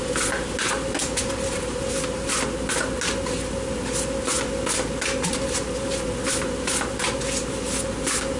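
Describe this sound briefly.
A deck of tarot cards being shuffled by hand: quiet, irregular slaps and flicks of cards against each other, over a faint steady hum.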